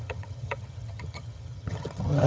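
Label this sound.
plastic clip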